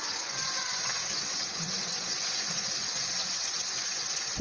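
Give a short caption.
Battered chicken pieces deep-frying in hot oil in a kadai, a steady sizzle.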